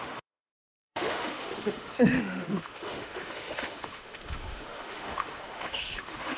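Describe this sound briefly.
Shallow sea water sloshing and splashing around people wading with a hooked tarpon.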